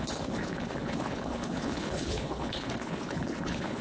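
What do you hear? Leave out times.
Pork bulgogi hot pot boiling on a portable gas burner.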